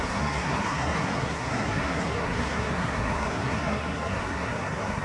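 Steady rushing noise with a low rumble underneath and no distinct events.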